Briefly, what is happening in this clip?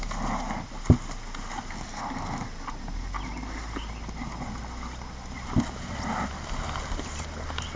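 Steers feeding from a plastic tub, their muzzles knocking and bumping the tub in a scatter of small clicks and knocks.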